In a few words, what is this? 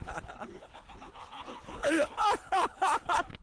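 laughter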